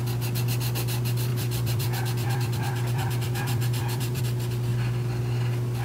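Coloured pencil scribbling on paper in rapid, even back-and-forth strokes, colouring in a shape; the scribbling stops about five seconds in. A steady low hum runs underneath.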